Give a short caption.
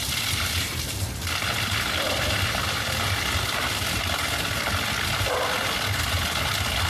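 Water gushing from the outlet pipe of a newly drilled borewell and splashing onto dirt and a concrete-block wall: a steady hiss, with a low hum underneath.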